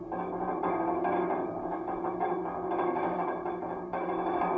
Autobahn bridge, Köln, Deutschland - railing vibrations
Rodenkirchner Autobahnbrücke / highway bridge, vibration in railing
(Sony PCM D50, DIY contact mics)